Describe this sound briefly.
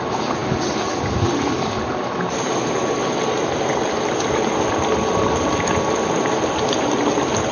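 Fish curry simmering and bubbling in a pot, a steady bubbling hiss.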